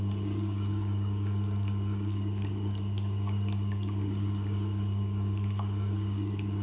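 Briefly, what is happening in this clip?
Tormek T-8 sharpening machine running with a steady low hum while the flute of a spindle roughing gouge is honed on its profiled leather honing wheel, with faint light ticks of the steel rubbing on the leather as the burr is worked off.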